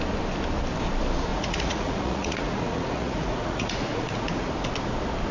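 Computer keyboard keys clicking in short, irregular clusters of a few keystrokes each while code is typed and edited.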